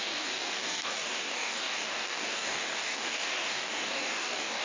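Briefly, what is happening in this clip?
Whitewater river rapids rushing: a steady, even sound of fast water. A few short ticks sound over it.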